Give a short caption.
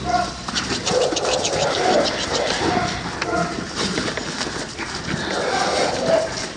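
Two large mastiff-type dogs playing tug-of-war with a rope toy in snow, with low growls and scuffling throughout.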